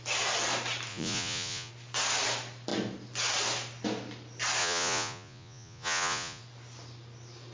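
Thin crepe fabric torn by hand along its straight grain, ripping in five short pulls about a second or so apart.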